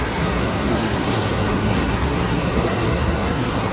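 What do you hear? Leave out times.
Loaded tank cars of a freight train rolling over a steel girder trestle: a steady rumble of wheels on rail, with a faint high wheel squeal now and then.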